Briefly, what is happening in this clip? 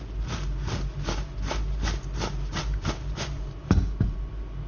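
Kitchen handling of cooked French fries.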